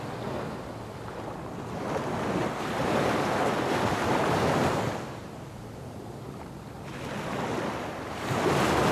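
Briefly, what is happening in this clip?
Ocean surf breaking on a sandy beach.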